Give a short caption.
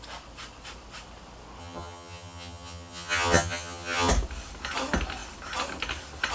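Knobby mountain-bike tyre being worked onto a spoked wheel rim by hand: scattered sharp knocks and rubbing of rubber on the rim.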